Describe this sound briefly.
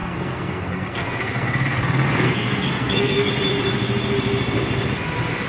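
Steady rain hissing on a wet street amid road traffic.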